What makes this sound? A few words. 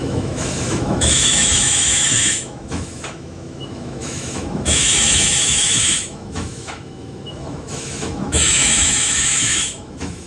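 hiss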